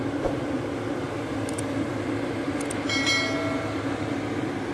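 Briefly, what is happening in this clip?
Diesel engine of a Hitachi ZX-210 long-arm excavator running steadily as it works.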